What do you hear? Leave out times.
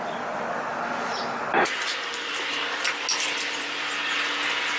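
Glued purpleheart and maple strips handled on a wooden workbench.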